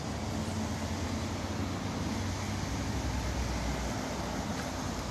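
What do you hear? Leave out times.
Steady low rumble of city road traffic and engines, with a faint hum under an even background hiss.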